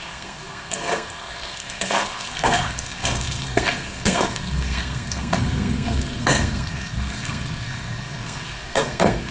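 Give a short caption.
Sliced onions sizzling in oil in a steel kadhai, with a steel spatula scraping and knocking against the pan in scattered strokes as they are stirred.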